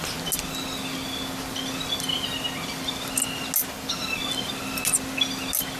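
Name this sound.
turkey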